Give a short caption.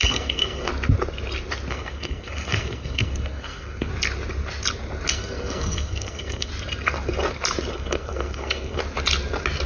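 Close-miked chewing and wet mouth sounds of someone eating rice and curry by hand, with many scattered sharp clicks and small smacks.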